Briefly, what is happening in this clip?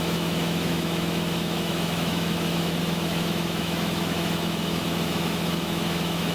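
Single-engine light aircraft's piston engine and propeller running at a steady power, heard from inside the cockpit as an even, unbroken drone with a strong low hum.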